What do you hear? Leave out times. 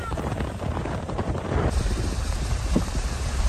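A car driving on a rain-soaked road, heard from its open window: a steady hiss of tyres on wet tarmac under a low wind rumble on the microphone.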